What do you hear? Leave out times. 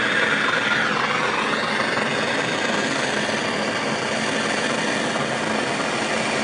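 Gas blowtorch flame burning steadily while it heats a copper pipe tee fitting to sweat a solder joint. Its tone shifts a couple of times.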